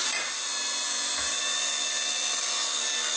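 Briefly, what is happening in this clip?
Handheld electric mixer running steadily, its beaters churning thick cookie dough and clattering against the bowl.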